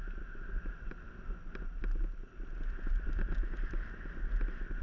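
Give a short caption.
Mountain bike riding fast down dirt singletrack, heard on the action camera's microphone. Heavy wind rumble on the mic and tyres running over dirt are joined by frequent sharp clicks and knocks from the chain and frame over bumps.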